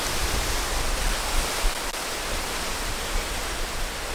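Wind rumbling and buffeting on the microphone over the steady wash of sea surf breaking against rocky cliffs.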